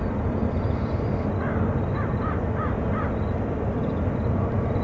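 A crow-like bird cawing in a quick series of about five calls in the middle, over the steady low rumble of a distant passing freight train.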